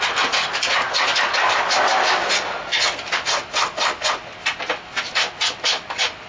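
Ratchet clicking in quick runs as towbar mounting bolts are tightened, several clicks a second with short pauses between strokes, getting quieter in the second half.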